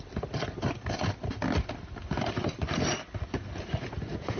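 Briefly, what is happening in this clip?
A cardboard LEGO set box being opened by hand, its sealed end flap prised and peeled back.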